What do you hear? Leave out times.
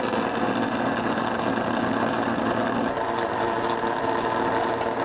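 Electric tabletop grain mill running, grinding buckwheat into flour with a steady, dense rasping grind.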